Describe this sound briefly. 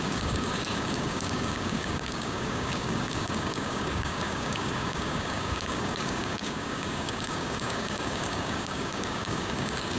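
Bonfire of fallen leaves and logs burning: a steady hiss of flames with sharp, irregular crackles and pops.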